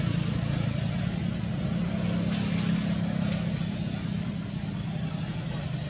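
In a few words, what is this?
vehicle engine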